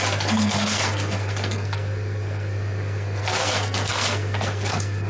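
Plastic bag of grated cheese crinkling and rustling as a hand reaches in and handles it, in two main bursts, the second about three seconds in, over a steady low hum.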